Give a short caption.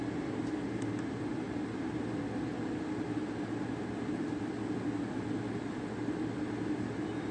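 Steady cabin drone inside an airliner in flight: engine and airflow noise holding one level.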